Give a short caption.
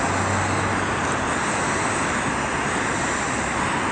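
Steady machine-like noise of spray polyurethane foam being applied with a hose-fed spray gun.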